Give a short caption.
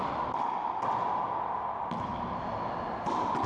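Racquetball play in an enclosed court: the sharp smack of the ball off racquets, walls and floor again and again, each hit echoing around the court. Short high squeaks of sneakers on the hardwood floor come between the hits.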